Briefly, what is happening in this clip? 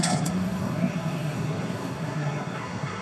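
Steady city street traffic hum.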